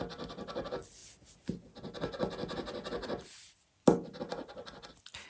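A round scratcher disc rubbing the coating off a Cashword scratch card's letter panel in quick, short strokes, in two runs. A single sharp tap comes about four seconds in, followed by a few lighter scrapes.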